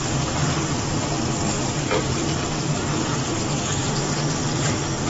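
Cauliflower and shredded cabbage stirred and tossed with a wooden spatula in a non-stick wok, with a soft steady sizzle of the spiced vegetables cooking. There is a low steady hum underneath, and one light tap of the spatula on the pan about two seconds in.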